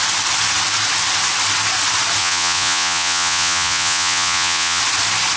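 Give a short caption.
Shower head spraying water into a filling whirlpool bathtub: a steady hiss of running water splashing on the tub and water surface.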